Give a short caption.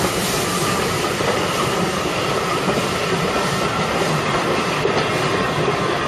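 Steam locomotive pulling away.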